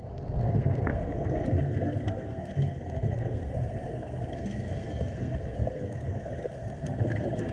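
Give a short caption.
Underwater sound on a scuba dive.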